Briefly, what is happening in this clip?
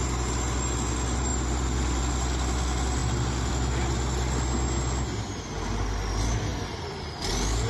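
Komatsu D85ESS-2 crawler bulldozer's diesel engine running with a steady low drone. A high whine rises sharply and eases back several times as the engine is revved.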